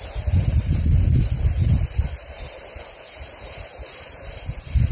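A steady high hiss, with wind buffeting the microphone in low rumbles about a second in and near the end.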